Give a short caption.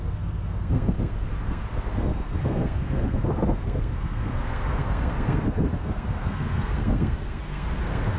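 Road traffic passing alongside.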